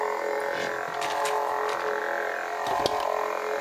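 Lightsaber sound boards playing their steady idle hum through the hilt speakers, with a few light clicks and a soft knock about three seconds in.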